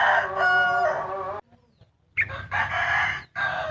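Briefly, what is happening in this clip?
Rooster crowing.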